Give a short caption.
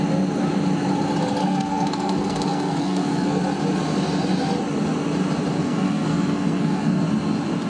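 A steady mechanical hum, like an engine or motor running at a constant speed, with one held low tone.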